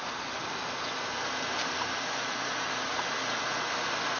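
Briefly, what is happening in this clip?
Street ambience.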